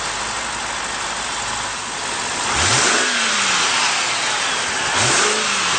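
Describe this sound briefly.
2008 BMW 550i's 4.8-litre V8 revved in short blips from idle, each rising quickly and falling back to idle. Two blips are heard from inside the cabin.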